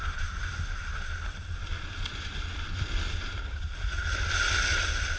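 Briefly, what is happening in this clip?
Wind rushing over an action camera's microphone during a snowboard descent, with the hiss of the board sliding over packed snow.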